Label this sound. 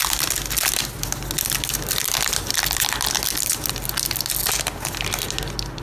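card pack wrapper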